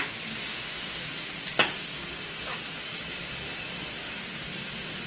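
Bitter gourd, onions and tomatoes sizzling steadily in a steel pan as they are stirred with a metal slotted spoon, which clinks sharply against the pan twice, about half a second and one and a half seconds in.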